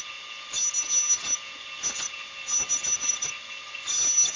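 Knova 1-inch belt and 5-inch disc sander running with a steady motor hum, its sanding disc grinding the corners of a small wooden block. Loud rasping passes come about once a second as the wood is pressed to the disc, easing back to the motor between them.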